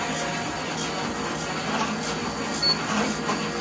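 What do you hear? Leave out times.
2006 Shiki FX15 five-colour rotary offset printing press running steadily at about 100 shots a minute.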